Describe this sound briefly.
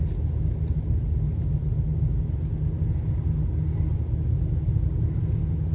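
Low rumble of a car's engine and tyres heard from inside the cabin. It is quiet while the car waits in traffic.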